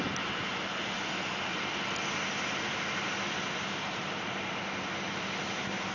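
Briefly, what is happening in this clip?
Heavy diesel engines of the heavy-haul transporter and trucks running steadily while the oversize load moves.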